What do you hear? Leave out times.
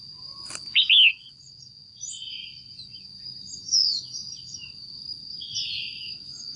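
Female red-whiskered bulbul calling.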